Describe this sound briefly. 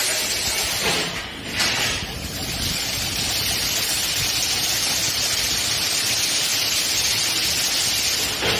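Automatic chain-link fence-weaving machine running with a loud, steady mechanical rushing noise. The noise breaks briefly.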